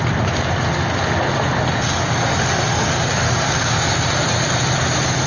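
Steady noise of a burning shed being hosed down. A firefighter's hose jet hisses against the fire over the even low hum of a running engine.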